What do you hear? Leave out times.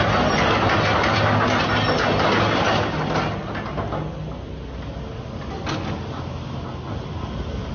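Hitachi Zaxis 180LC crawler excavator's diesel engine running steadily, with sharp metallic clanks now and then.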